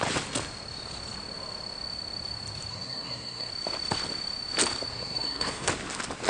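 A steady high-pitched insect trill holding one tone for about five seconds, with scattered footsteps crunching on dry leaf litter.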